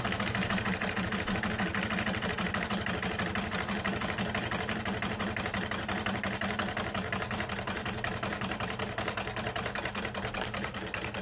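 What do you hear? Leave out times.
Small candle-heated Stirling engine running with a fast, even mechanical clatter of ticks that grows steadily quieter.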